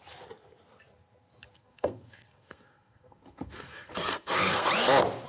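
Cordless drill run briefly into a steel Z closure on a standing seam metal roof panel, its motor whine rising and then falling about four and a half seconds in, after a few light clicks and a knock of handling.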